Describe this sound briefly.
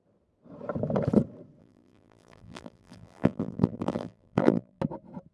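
About seven shots from a 5.56 AR-15 carbine.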